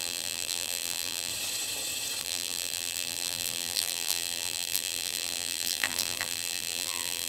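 Sugar syrup with plums simmering in a steel saucepan: a steady bubbling hiss, with a few faint clicks from the spatula stirring in the pan.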